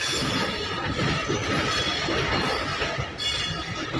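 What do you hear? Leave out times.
Loaded freight wagons of a goods train rolling past, wheels clattering over the rail joints in a repeating rhythm, with a thin steady squeal of wheel on rail.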